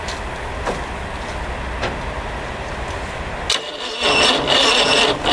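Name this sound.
diesel engine starter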